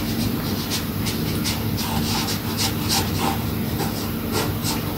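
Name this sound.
paintbrush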